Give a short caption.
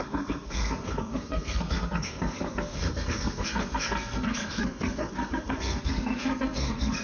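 A sow and her newborn piglets grunting and squealing, a busy run of short, overlapping calls.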